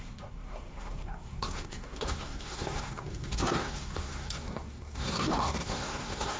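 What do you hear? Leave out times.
Footsteps crunching and scraping over debris on a concrete floor, in a series of loud, uneven bursts, with dogs barking in the distance.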